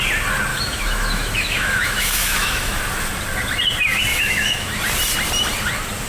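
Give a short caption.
Forest ambience of several birds chirping and calling in short rising and falling notes, over a steady faint hiss.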